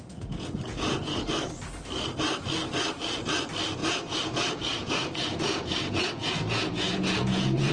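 Hand back saw cutting through a wooden strip, fast even push-and-pull strokes that stop shortly before the end. A low steady hum joins for a couple of seconds near the end.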